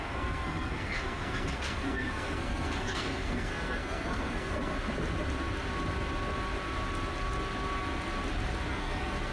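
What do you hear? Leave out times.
JR Shikoku 121 series electric train running steadily, heard from inside the car: a constant low rumble of the wheels on the rails, with a few faint steady tones and occasional brief clicks from the track.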